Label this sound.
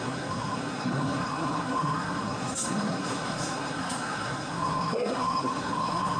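funicular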